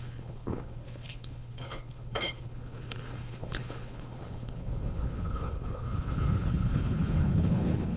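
Soft handling sounds of a smouldering white sage smudge stick waved close to the microphone: a scatter of small clicks and crackles, then a low rumble of moving air that swells toward the end.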